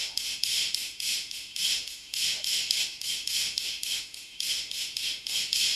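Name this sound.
jump rope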